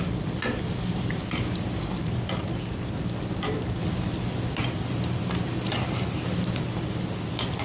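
Batter-coated, potato-stuffed bread sandwiches deep-frying in hot oil in a kadhai: a steady sizzle, with scattered sharp clicks as a metal spatula turns the pieces over.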